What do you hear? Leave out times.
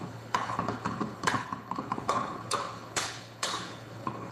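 A stirring spoon knocking and scraping against the side of a metal pot as shrimp and tuna are mixed.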